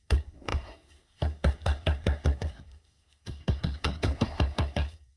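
Gloved hand tapping a spirit level down into a freshly packed cement mortar bed to seat it: two single knocks, then two quick runs of taps, about five a second.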